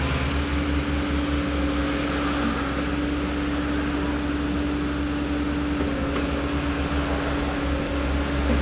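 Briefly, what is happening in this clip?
Komatsu PC30-3 mini excavator's three-cylinder diesel engine running steadily while the boom, arm and bucket are worked, with a steady humming tone that dips slightly in pitch now and then.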